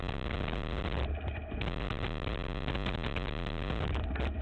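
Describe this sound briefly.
Wind rushing over the microphone and mountainboard wheels rolling fast over the ground.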